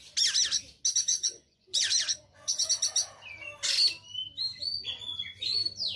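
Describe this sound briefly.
Oriental magpie-robin singing in fired-up, combative form.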